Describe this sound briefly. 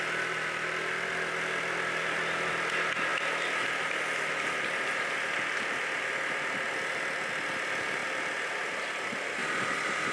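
A vehicle engine running steadily, with road noise.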